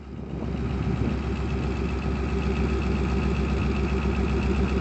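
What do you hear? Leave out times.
ZCU-30 diesel-electric locomotive idling with a steady low engine drone.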